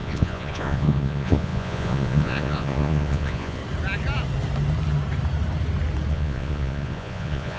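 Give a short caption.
Jeep Renegade Trailhawk's engine running at low speed as it crawls over loose rock rubble, a steady low rumble, with wind on the microphone and voices in the background.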